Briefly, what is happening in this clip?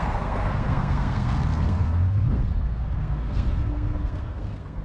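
Wind rumbling on an action camera's microphone outdoors.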